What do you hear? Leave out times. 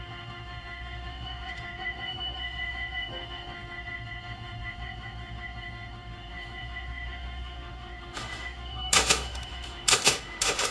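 Dutch level-crossing warning bell ringing steadily as the barriers come down, over a low rumble.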